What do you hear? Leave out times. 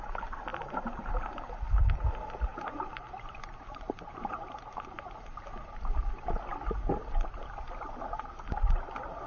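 Muffled underwater sound picked up by a submerged camera while snorkelling: water rushing and sloshing against the camera.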